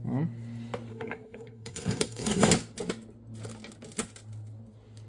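A string of light clicks and knocks from handling at a bench vise, densest about two and a half seconds in, over a steady low electrical hum.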